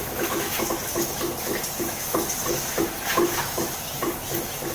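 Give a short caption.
Kitchen tap running steadily into a stainless steel sink while hands wash watercress in salted water.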